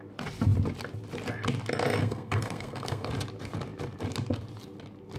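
Paper rustling and crinkling with irregular small clicks and taps as papers and colour pencils are handled on a table.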